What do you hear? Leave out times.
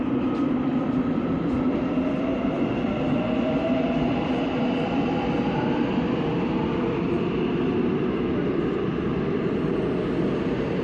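Seoul Line 7 subway train running along the platform behind the screen doors: a steady rumble of wheels on rail, with the electric motors' whine gliding up and down in pitch.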